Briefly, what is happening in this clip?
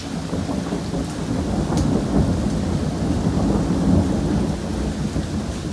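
Continuous rolling thunder over steady rain falling on trees, the rumble swelling and fading several times.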